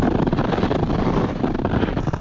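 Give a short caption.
Wind buffeting the microphone over ice-skate blades scraping and crunching through a thin layer of snow on lake ice as the skater strides.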